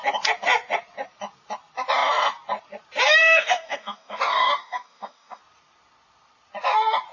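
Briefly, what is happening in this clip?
A hen clucking in short rapid bursts, broken by two longer cackling calls, for most of the clip.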